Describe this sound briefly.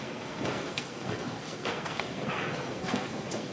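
Footsteps of a uniformed color guard marching across a gymnasium's wooden floor, a string of short knocks over the low hubbub of the room.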